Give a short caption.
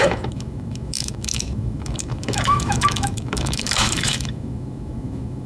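Layered foley of many small mechanical clicks, ticks and rustles, made with hand props such as a ratchet, a hand-crank drill, a metal pulley and a leather jacket.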